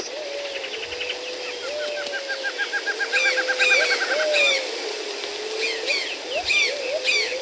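Jungle bird ambience: several birds calling at once, with a low wavering call, a fast trill of about ten short notes a second for a few seconds, and repeated short falling chirps, over a steady background hiss. A brief burst of noise opens it.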